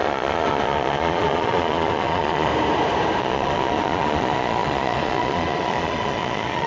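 Lahore Orange Line electric metro train running along the platform and slowing: a loud, steady rumble of wheels and motors that slowly fades, with a high steady whine that grows clearer toward the end.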